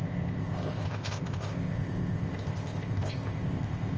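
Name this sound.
garbage truck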